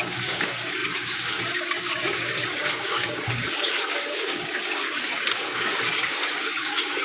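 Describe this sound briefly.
Steady trickling and splashing of running water, unbroken throughout.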